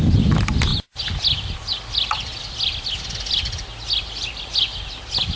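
Birds chirping over and over in short, high, falling chirps, several a second. A low rumble on the microphone fills the first second, the sound cuts out for a moment just after it, and there is a single sharp click a little over two seconds in.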